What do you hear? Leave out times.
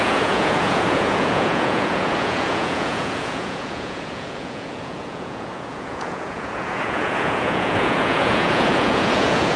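Ocean surf.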